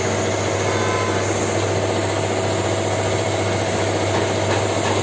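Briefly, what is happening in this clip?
Steady low mechanical hum.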